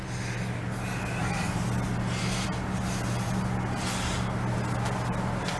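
A steady low mechanical hum, as of a room appliance running, with faint rustling from handling.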